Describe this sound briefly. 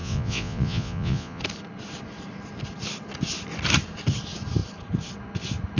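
Eraser rubbing back and forth on paper in uneven scratchy strokes, rubbing out pencil outlines.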